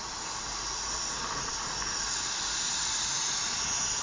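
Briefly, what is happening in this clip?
Automotive spray gun hissing with compressed air as sealer is sprayed onto a panel, with scattered clicks and knocks.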